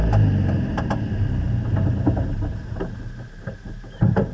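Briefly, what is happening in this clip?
Steyr-Puch Haflinger off-road vehicle's engine driving away.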